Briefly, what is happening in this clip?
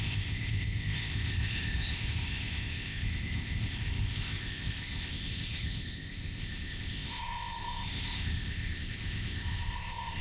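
CSX freight train's open gondola cars rolling past, a steady rumble of wheels on rail with a high-pitched wheel squeal running over it.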